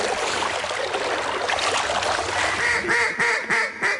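Mallard quacks blown on a duck call, ending in a quick run of notes, about three a second.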